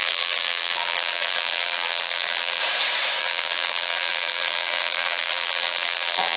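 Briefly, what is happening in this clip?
Oil sizzling steadily in a steel pressure cooker, where onions, tomatoes and whole spices are frying.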